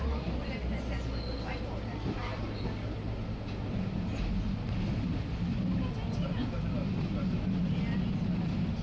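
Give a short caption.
Class 142 Pacer diesel railbus heard from inside the saloon while running: a steady low drone from the underfloor diesel engine under the rumble of the wheels on the track.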